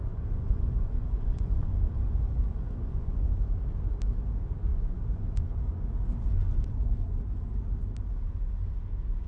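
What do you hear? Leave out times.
A car driving steadily on a narrow country road: low, even rumble of engine and tyres on tarmac.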